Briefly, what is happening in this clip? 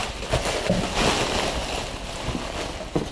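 Plastic air-pillow packing crinkling and rustling as it is handled and pulled out of a cardboard box, with a few light knocks.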